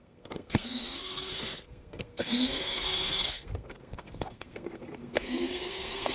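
Cordless electric screwdriver running in short bursts of about a second each, with brief pauses and small clicks between them, backing out the Torx T25 screws that hold a Can-Am Spyder F3's plastic side panel.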